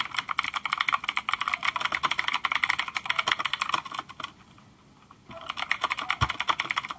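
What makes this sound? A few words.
mechanical keyboard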